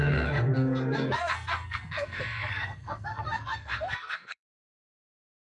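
A woman's drawn-out startled cry as a cat leaps at her, turning into a couple of seconds of giggling laughter. The sound cuts off abruptly about four and a half seconds in.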